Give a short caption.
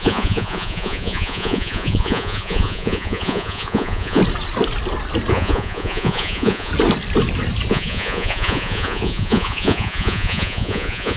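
River water lapping and trickling against the side of a wooden boat, with irregular short low slaps against the hull.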